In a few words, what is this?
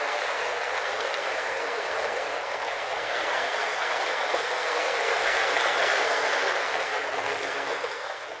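noise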